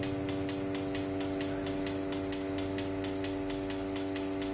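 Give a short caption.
Portable milking machine running: a steady hum from its motor-driven vacuum pump.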